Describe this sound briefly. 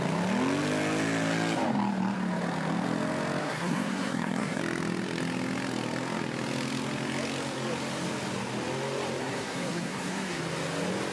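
Quad bike (ATV) engines revving up and down again and again, the pitch rising and falling with throttle.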